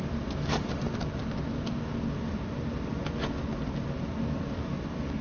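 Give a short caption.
Steady low hum of kitchen machinery.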